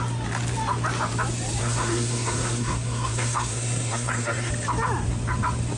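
Chickens clucking in short, scattered calls.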